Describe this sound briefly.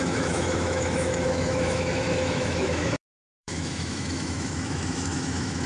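Rice combine harvesters running at work in the field, a steady drone of engine and threshing machinery with a low hum.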